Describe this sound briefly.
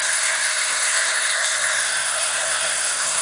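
Gas turbine engine of a large radio-controlled Bell 412 scale model helicopter running in flight, a steady high whine over an even rushing noise from the engine and rotors.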